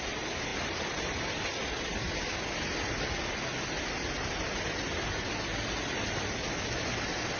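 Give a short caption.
Heavy downpour over a flooded street: a steady, dense rush of rain and water.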